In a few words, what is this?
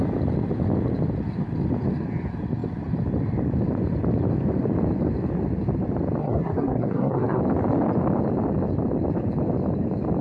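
truck engine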